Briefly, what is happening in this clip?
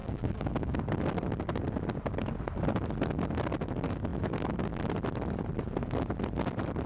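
Wind buffeting the microphone over the rushing road noise of a moving vehicle, a steady rush with constant crackle.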